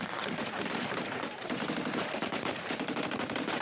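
Machine-gun fire from a belt-fed machine gun: rapid shots in a near-continuous stream that stops just before the end.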